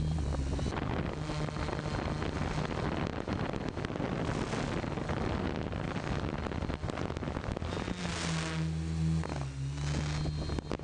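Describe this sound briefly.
Multirotor drone's electric motors and propellers humming steadily, with wind rush on the onboard microphone.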